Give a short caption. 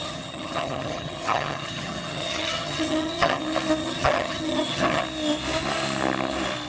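Electric Trex 700 DFC radio-controlled helicopter in 3D aerobatic flight: motor and gear whine with rotor blade noise. The pitch bends up and down and the loudness swells and dips as it manoeuvres.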